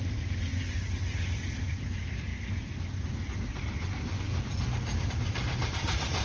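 Train going by close at hand: a steady low diesel engine rumble mixed with wheel and rail noise, with a denser clatter in the second half.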